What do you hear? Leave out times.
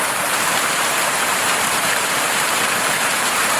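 Steady rush of running water from a stream, even and unbroken.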